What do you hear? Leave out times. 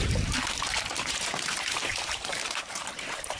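Irregular wet slaps and splashes of carp flopping in a heap on wet concrete, with water trickling.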